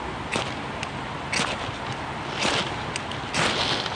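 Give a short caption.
Ferro rod fire steel struck with a metal striker.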